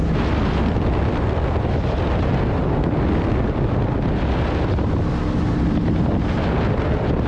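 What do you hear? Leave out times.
Steady wind rumble on the microphone of a 2023 Kawasaki Vulcan 900 Custom riding at cruising speed, with the bike's V-twin engine running underneath.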